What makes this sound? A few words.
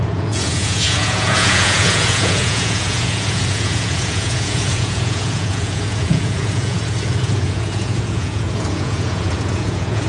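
frying pan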